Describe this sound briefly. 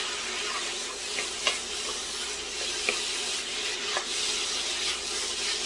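Ground chicken sizzling in a nonstick frying pan while a wooden spoon stirs and scrapes through it, with scattered sharp clicks of the spoon against the pan.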